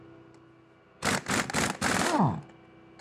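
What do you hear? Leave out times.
Cordless impact wrench hammering out the bolts of the retainer plate on an axle hub.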